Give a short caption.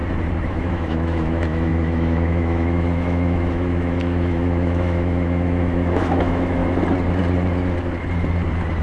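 Large-displacement big-bike motorcycle engine running at low speed in slow traffic, heard from the rider's seat. The revs rise and fall slightly a few times.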